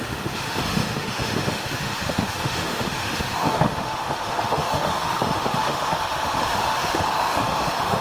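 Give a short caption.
New Holland combine harvester running steadily while harvesting swathed canola: an even rush of engine and threshing-machinery noise.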